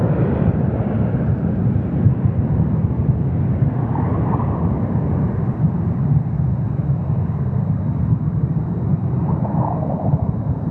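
Jet engines of the BAC TSR2 running steadily on the ground, a low, even rumble.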